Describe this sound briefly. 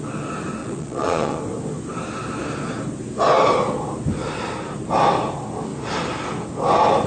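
A man breathing hard and rhythmically through an open mouth, out of breath after about 80 push-ups.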